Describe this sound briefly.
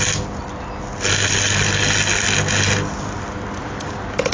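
Electric arc welding on the cart's torn-off axle bracket.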